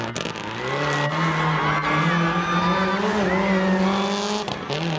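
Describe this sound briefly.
Rally car engine revving hard as the car slides through a dirt corner.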